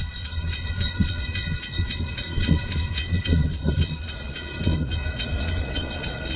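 Railroad grade-crossing warning bell ringing with rapid, evenly repeated strokes and several steady ringing tones, sounding while the crossing's lights flash and its gates are down. Low rumbling swells come and go midway.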